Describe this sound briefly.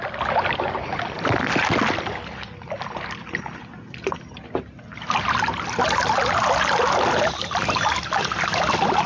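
Water sloshing and splashing against a small wooden boat.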